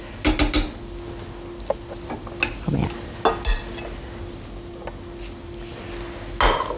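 Metal ladle and slotted spatula clinking and scraping against a stainless-steel cooking pot as braised poussins are lifted out of the liquid. There are a few sharp clinks, about half a second in, around three and a half seconds in and near the end, with quiet in between.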